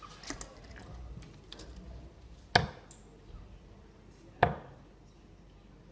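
Two darts striking a bristle dartboard, each a single sharp thud, about two seconds apart.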